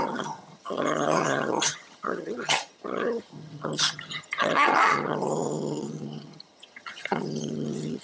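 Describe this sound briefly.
Cavalier King Charles spaniels play-wrestling, growling in repeated rough bursts.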